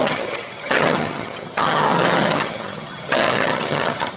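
Skateboard wheels rolling and clattering on concrete in rough surges that start suddenly and fade, with a few sharp clacks near the end.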